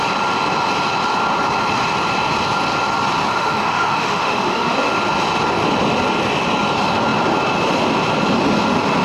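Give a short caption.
Jet engine running steadily at high power.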